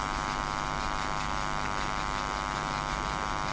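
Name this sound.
mains hum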